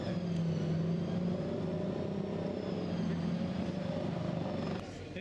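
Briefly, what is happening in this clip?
A steady engine drone whose pitch wavers slowly up and down, over background voices.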